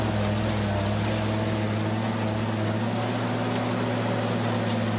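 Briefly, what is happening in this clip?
Industrial car shredder running with a steady deep hum and constant grinding noise as it pulls a car body down into its hopper.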